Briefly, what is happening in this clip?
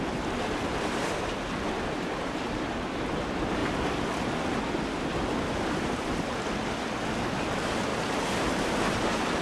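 Outboard motor of a center-console boat running at speed, a steady engine hum over the rush of hull spray and waves.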